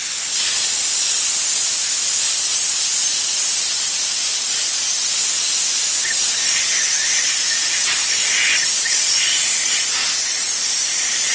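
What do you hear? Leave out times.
Dry ice blasting gun firing a jet of compressed air and dry ice pellets at engine castings: a loud, steady hiss whose tone shifts a little at times.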